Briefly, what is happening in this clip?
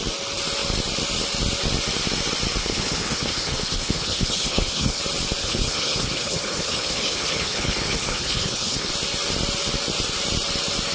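Small high-speed electric motor, most likely a rotary carving tool, running steadily with a hissing whine and a constant pitch.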